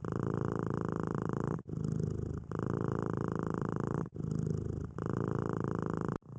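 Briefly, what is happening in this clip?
Domestic cats purring close to the microphone, with the sound changing abruptly at a few cuts.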